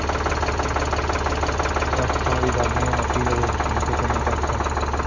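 Farm tractor's diesel engine idling close by, running steadily with a fast, even beat.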